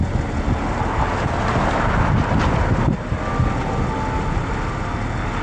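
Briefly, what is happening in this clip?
Outdoor city ambience: a steady rumble of road traffic.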